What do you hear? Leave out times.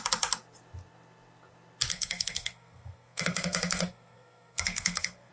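Royal Kludge RK84 mechanical keyboard being typed on in quick bursts of keystrokes with short pauses between them.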